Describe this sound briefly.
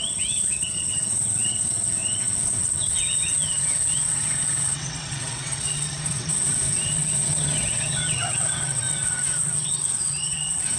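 Insects shrilling in a steady high-pitched drone that breaks off briefly now and then, with birds chirping many short notes over it and a low steady hum underneath.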